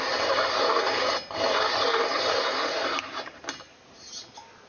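Hand-turned valve seat cutter scraping metal as it cuts the 45-degree exhaust valve seat in an air-cooled Porsche 911T cylinder head. There is a short break about one and a half seconds in, and the scraping stops about three seconds in.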